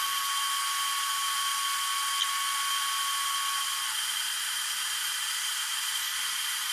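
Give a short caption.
Backpacking gas stove burning steadily under a pot of about 750 ml of water being brought to the boil.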